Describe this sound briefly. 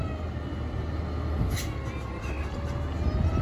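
Natural-gas engine of a front-loading garbage truck running while it stands at the curb: a steady low rumble.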